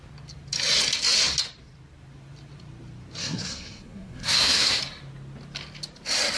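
Laundry hangers and curtain hooks sliding along metal rails: four short scraping rattles, each under a second long, with light clicks of hangers between them.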